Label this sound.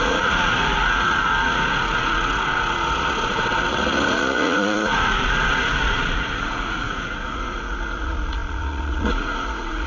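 dirt bike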